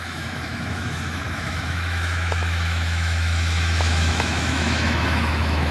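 A car driving past on a road, its tyre and engine noise swelling over the first few seconds and then holding steady, over a low steady hum.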